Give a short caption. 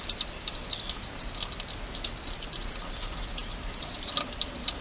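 European hedgehog crunching dry food pellets from a dish: faint, irregular small clicks and crackles of chewing and of pellets shifting, coming in clusters, over a low steady hum.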